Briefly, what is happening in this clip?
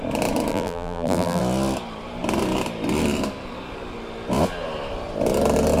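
Dirt bike running along a rough woods trail, its motor pitch rising and falling again and again with the throttle.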